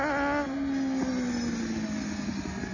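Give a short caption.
Sport motorcycle engine on a race circuit.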